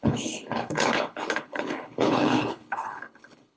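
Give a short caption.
Handling noise.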